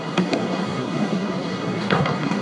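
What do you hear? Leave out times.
Cabin noise of a 185 series electric train running along the line: a steady rumble with several held humming tones.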